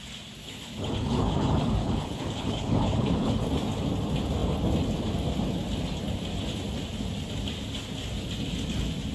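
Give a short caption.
Heavy rain falling steadily.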